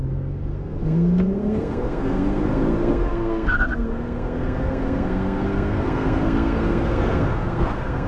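Acura TL's V6 with high-flow catalytic converters and a J-pipe exhaust revving up hard under acceleration. The pitch climbs, dips briefly about three seconds in at a gear change, then climbs again.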